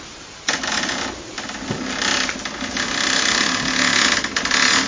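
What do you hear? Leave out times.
Old door slowly creaking open on its hinges.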